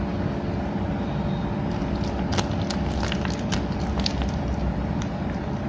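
Clear plastic wrapping being handled, giving a scatter of sharp crinkles and crackles from about two to four and a half seconds in, over a steady low background hum.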